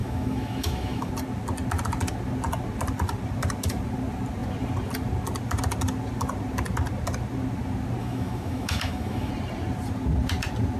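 Typing on an HP laptop keyboard: irregular key clicks as a password is entered, with a few louder clicks near the end.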